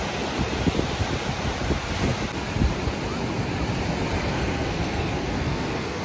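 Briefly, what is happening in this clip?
Sea surf breaking and washing up over a sandy beach, a steady rushing noise.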